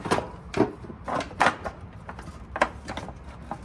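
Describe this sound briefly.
Irregular knocks and clicks of plastic and metal as hands push and flex the motorcycle's plastic inner fender against the frame.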